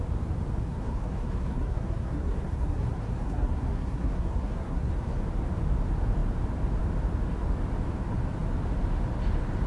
Berlin: Vermessungspunkt Friedelstraße / Maybachufer - Klangvermessung Kreuzkölln ::: 25.04.2012 ::: 01:53